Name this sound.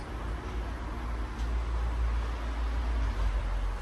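ceiling fan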